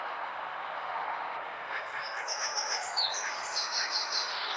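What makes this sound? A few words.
bird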